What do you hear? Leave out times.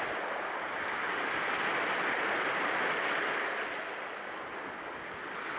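Small waves breaking on a pebble beach and washing up and back over the stones.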